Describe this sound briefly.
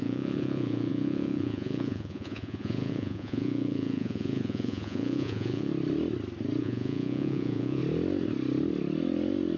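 Apollo RFZ pit bike's swapped-in 150cc single-cylinder four-stroke engine revving up and down as it is ridden over roots and logs on a forest trail.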